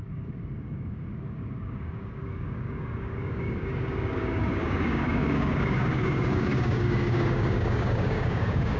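Class 66 diesel-electric locomotive, with its two-stroke V12 engine, hauling a container freight train. It approaches and grows steadily louder, is loudest as it passes about five and a half seconds in, then gives way to the rumble of the container wagons rolling by.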